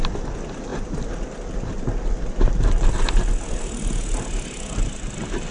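Bicycle rolling along a concrete lane: tyre noise and a few knocks and rattles from the bike, with wind rumbling on the microphone.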